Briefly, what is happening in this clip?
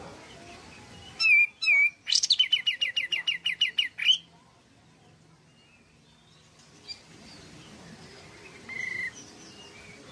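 Olive-winged bulbul (kapas tembak) singing.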